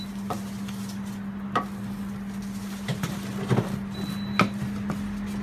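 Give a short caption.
A hand scraper spreading pancake batter over a hot round jianbing griddle, with scattered scrapes and knocks against the plate and a steady hum underneath.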